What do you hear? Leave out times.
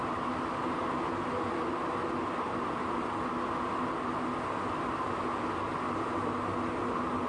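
Inside a Montreal Metro Azur rubber-tyred metro train running at steady speed: a constant rumble with a steady hum of several pitches held throughout.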